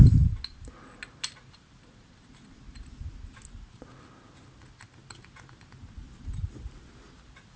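A few light clicks and knocks of small metal parts being handled, the loudest a dull knock right at the start: the steel shaft and bearing of a Necchi Supernova sewing machine's handwheel being fitted together.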